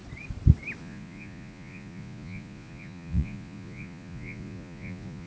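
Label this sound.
bird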